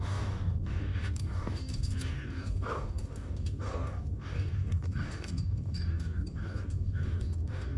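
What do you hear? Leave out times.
Metal climbing gear (cams and carabiners racked on a harness) clinking and jangling in frequent, irregular clicks as a climber moves up the rock, over a steady low rumble.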